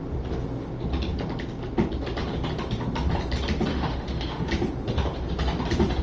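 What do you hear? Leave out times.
Typing on a computer keyboard: a steady run of irregular keystroke clicks.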